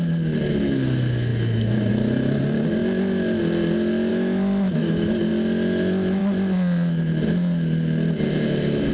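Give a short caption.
Formula 4 race car's turbocharged four-cylinder engine at racing speed, heard from on board, its note climbing through the gears and dropping sharply on braking downshifts several times.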